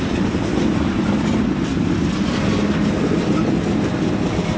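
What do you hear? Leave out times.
Freight cars of a passing train rolling by close at hand: a steady, loud rumble and clatter of steel wheels on the rails.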